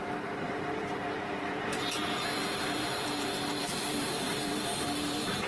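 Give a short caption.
City bus engine idling with a steady hum.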